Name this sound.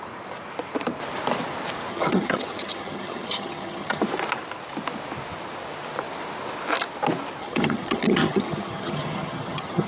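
cordless drill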